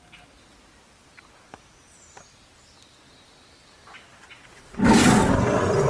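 A big cat's roar, like a lion's, breaking out suddenly and loudly about five seconds in and fading over about two seconds after quiet outdoor background.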